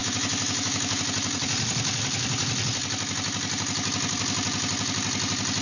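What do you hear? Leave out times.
Engine of a hydraulic firewood-splitting machine running steadily as its wedge is forced into a gnarled root stump, the note shifting a few times under load.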